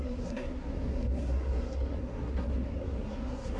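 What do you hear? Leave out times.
Steady low rumble with a constant electric hum from a container crane's hoist machinery, heard in the operator's cab while the spreader lowers an overheight flat rack onto the ship, with a few faint ticks.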